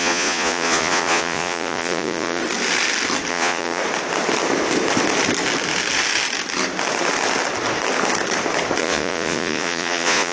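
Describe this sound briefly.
Fireworks display: aerial shells bursting and crackling in a dense, continuous barrage, bangs following one another almost without a break.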